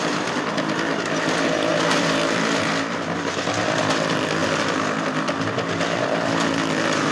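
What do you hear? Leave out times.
Motorcycle engines running hard and steadily as the riders circle the vertical wooden wall of a well-of-death drum. The sound swells and fades slightly, again and again, with the laps.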